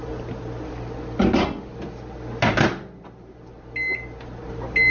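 Microwave oven being reloaded: two clunks, the loudest near three seconds in, as the door is opened and shut, then two short high keypad beeps about a second apart as it is set to heat the bowl of oats again.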